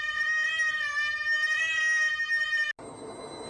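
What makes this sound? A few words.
washing machine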